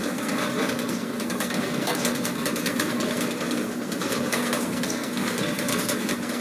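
Clothes dryer running: a steady motor and drum hum with one constant low tone, and light ticks scattered throughout as the drum turns.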